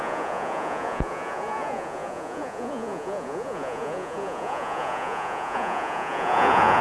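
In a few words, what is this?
crowd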